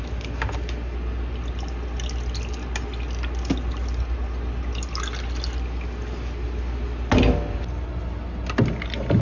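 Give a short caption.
Ice cubes being taken out of a plastic ice cube tray and dropped into a ceramic mug: a series of sharp clinks and knocks.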